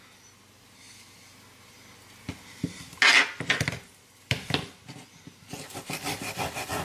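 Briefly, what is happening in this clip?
Kitchen knife sawing through chicken breast and scraping on a cutting board, in irregular strokes: many short scrapes with a few longer runs of sawing.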